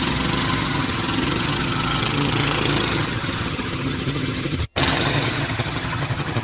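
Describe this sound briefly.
CFMOTO ATV engine running as the quad is ridden through mud, its revs rising and falling.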